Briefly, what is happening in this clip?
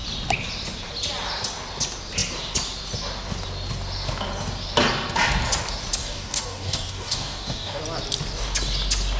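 A black Spanish horse stepping and prancing in place while worked in hand.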